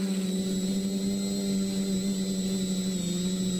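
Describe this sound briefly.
Electric motors and propellers of a small radio-controlled aircraft, heard through its onboard camera.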